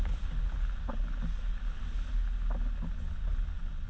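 City bus running along a rain-soaked road, heard from inside: a loud, steady low engine rumble with tyre and rain noise and scattered short rattles and knocks from the bodywork.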